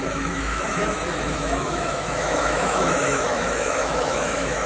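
Barbershop background noise: a steady rushing hum with indistinct voices talking underneath.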